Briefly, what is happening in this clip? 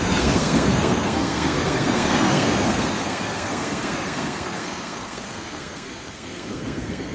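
Small waves breaking and washing up a sandy beach close to the microphone.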